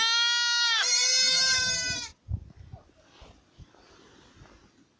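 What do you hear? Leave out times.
Young lambs and goat kids bleating over and over in high, wavering calls, in bouts with short quiet gaps between, now and then two calling close together; a few lower calls are mixed in.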